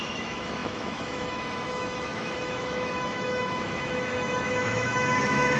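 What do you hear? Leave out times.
DB Class 101 electric locomotive pulling slowly along the platform, its traction equipment whining in steady tones over the rumble of the train.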